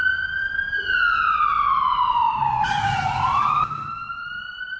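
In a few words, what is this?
siren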